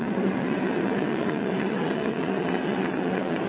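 Large stadium crowd making a loud, sustained mix of boos, whistles and cheers in response to a speech remark.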